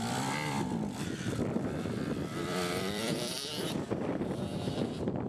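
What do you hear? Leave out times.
Wind buffeting the microphone.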